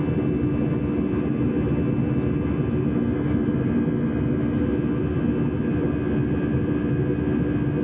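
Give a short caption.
Steady cabin drone of an Airbus A320 in flight, heard inside the cabin beside the engine: jet engine hum and airflow rush with a steady tone running through it.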